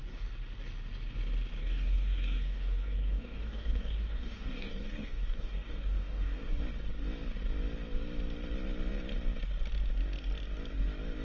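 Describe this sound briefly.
On-board sound of an enduro motorcycle's engine as it is ridden.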